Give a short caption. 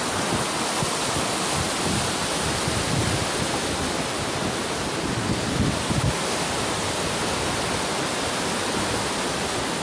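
Fast river rushing over rocks below the bridge, a steady hiss of running water, with a few low thumps scattered through it.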